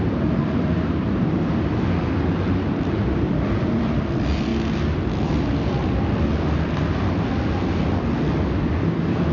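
Several motocross bikes racing around an indoor dirt track, their engines blending into a loud, steady drone that fills the arena hall.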